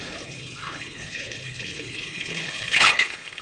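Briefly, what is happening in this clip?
Batter-coated paneer deep-frying in hot oil, a steady low sizzle.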